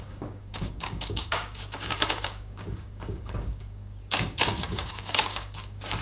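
Paintbrush dabbing and scraping oil paint onto brown paper: quick, scratchy taps and strokes in irregular clusters, sparser around the middle while the brush is worked on the palette, then busy again.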